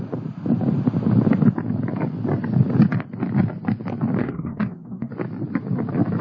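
Wind buffeting an outdoor camera microphone, with scattered ticks and rustles. It eases off briefly about four and a half seconds in and picks up again near the end.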